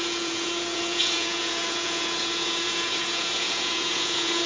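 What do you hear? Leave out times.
Powermatic 180 thickness planer with a LUX CUT III carbide-insert cutterhead planing a board, giving a steady, continuous hum with a held tone rather than a chopping sound.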